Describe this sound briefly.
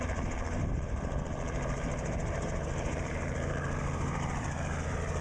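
Small two-bladed helicopter running as it climbs out and flies overhead: a steady low rotor and engine hum, with a sweeping, shifting tone as it passes overhead.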